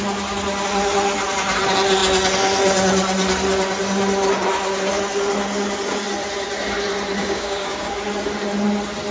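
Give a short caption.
A standard-gauge toy Burlington Zephyr train running on a tinplate layout: its electric motor buzzes steadily while the wheels rumble along the metal track.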